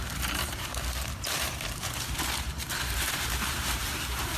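Paper and plastic bags crinkling and rustling as they are handled and pulled apart, in irregular rustles with one sharper crackle about one and a half seconds in.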